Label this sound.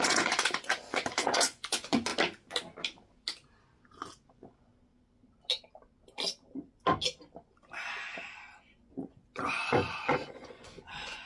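pouring water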